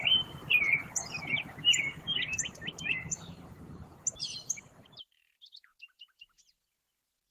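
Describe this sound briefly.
Birds chirping and calling in short scattered bursts of quick high notes.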